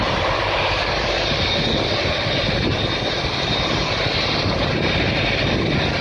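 Distant turbofan engines of a twin-engine widebody jet airliner at takeoff power on its runway roll: a steady rush with a high whine.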